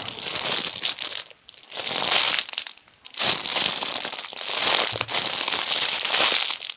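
Clear plastic bag crinkling as the squishy toy sealed inside it is squeezed and handled, in several stretches with short pauses between them.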